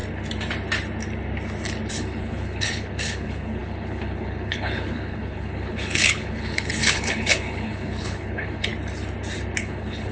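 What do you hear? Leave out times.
Raw sugarcane stalk being bitten and chewed: irregular crisp cracks and crunches as the teeth tear through the stalk and chew the fibres to get the juice out. A steady low hum runs underneath.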